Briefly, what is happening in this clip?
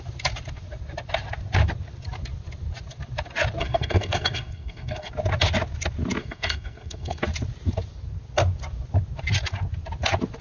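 Scattered faint clicks, taps and rustles of hands handling a BMW navigation screen's plastic housing and circuit boards, with a few sharper clicks.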